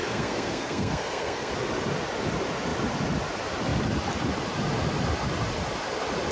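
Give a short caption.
Shallow surf washing steadily over a sandy beach, with wind buffeting the microphone at times.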